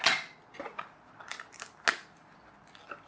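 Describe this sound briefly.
Die-cut card pieces of a toy plane kit being pressed out of their sheet by hand.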